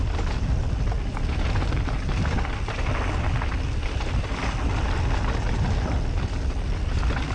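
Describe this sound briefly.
Mountain bike riding a dirt trail.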